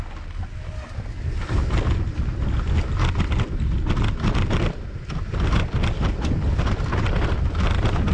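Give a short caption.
Mountain bike ridden fast over a rough dirt singletrack: wind buffeting the handlebar-mounted microphone as a steady rumble, with frequent knocks and rattles from the bike hitting bumps and roots.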